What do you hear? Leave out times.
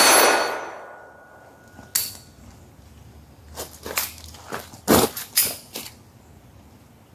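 Ruger SR22 .22 LR pistol firing at steel targets.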